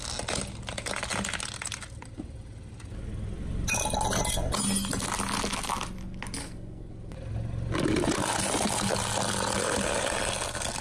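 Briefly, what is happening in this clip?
Car tyre rolling over and crushing hard plastic toys and plastic food containers.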